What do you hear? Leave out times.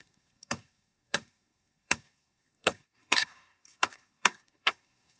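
A machete chopping into a small standing tree trunk.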